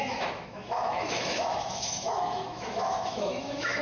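Indistinct voices with a dog vocalising, a pattern of short pitched sounds coming and going.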